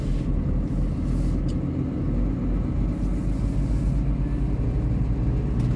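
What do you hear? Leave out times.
Diesel semi-truck engine running steadily as the truck drives slowly.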